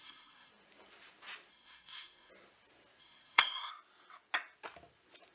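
A ceramic plate set down on a stone countertop: one sharp clink with a short ring a little past halfway, then a few lighter knocks as it is nudged into place.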